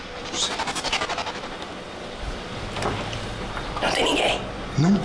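People's voices in short, scattered sounds, loudest in the last two seconds, with a short rising vocal sound near the end.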